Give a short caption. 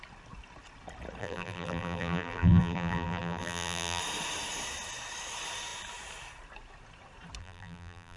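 Scuba diver's regulator breathing underwater.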